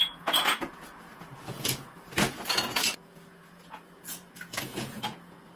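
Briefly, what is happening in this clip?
Dishes, glasses and cutlery clinking and knocking against each other and the dishwasher racks as a dishwasher is unloaded by hand, in irregular clatters throughout.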